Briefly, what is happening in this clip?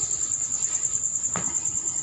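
An insect trilling steadily.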